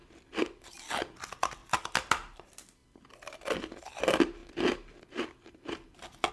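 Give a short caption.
Close-up bites and chewing of chunks of humidifier freezer frost.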